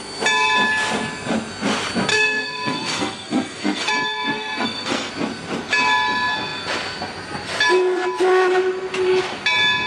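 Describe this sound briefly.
Steam locomotive whistle blowing a series of blasts over the hiss of steam: a long one, a shorter one, a brief toot.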